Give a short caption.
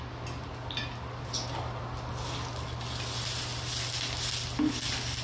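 Meat skewers sizzling on a grill pan over a steady low hum.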